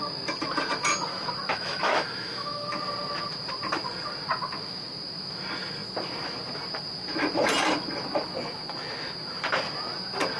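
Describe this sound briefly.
Scattered metal clicks and knocks from a 330 Conibear trap being handled in a bench vise.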